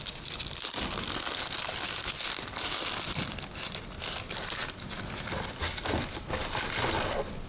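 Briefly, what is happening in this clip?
A few light clicks as a small plastic part is handled.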